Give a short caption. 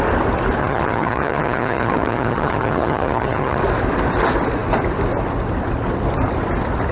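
Sea waves washing against the rocks of a breakwater.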